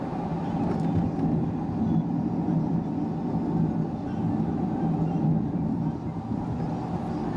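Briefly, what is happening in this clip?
Steady engine and road noise inside a car's cabin on a winding asphalt road, sped up to double speed.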